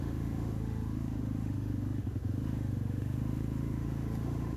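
A 250cc Jinling ATV's engine running steadily under way, with a brief dip in the engine note a little over two seconds in.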